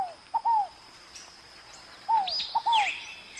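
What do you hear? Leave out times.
Several birds singing together.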